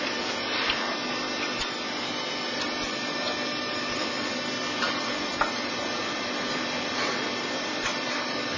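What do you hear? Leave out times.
Steady machinery noise with a few faint clicks scattered through it.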